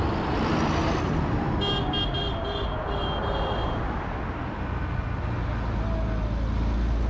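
Tractor engine running steadily with a low rumble while moving along the road. About one and a half seconds in, a quick run of short, high-pitched toots lasts for about two seconds.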